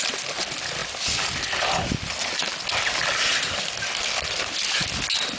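A pride of young lions feeding on a cow carcass: irregular noises of chewing and tearing at the meat, with a sharp snap near the end.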